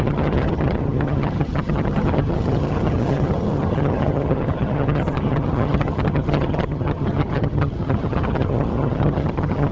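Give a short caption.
Jet boat speeding along a river: loud, steady wind buffeting the microphone over the rush of water and the boat's running engine.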